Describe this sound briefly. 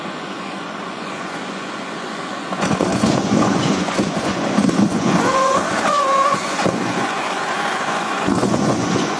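Vacuum cleaner running through a metal tube, sucking up small debris (paper scraps, sequins, beads, paper clips, small plastic pieces) that rattle and clatter through the metal.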